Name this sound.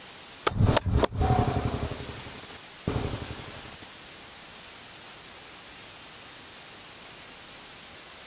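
hand slap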